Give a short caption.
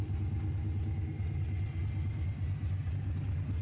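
2000 Pontiac Trans Am's 5.7 L LS1 V8, fitted with an aftermarket cam, idling steadily.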